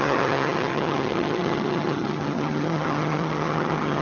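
Double-decker bus engine running steadily as the bus reverses into the garage.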